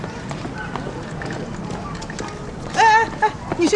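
Footsteps on pavement with faint outdoor ambience, then about three seconds in a woman's voice calls out loudly.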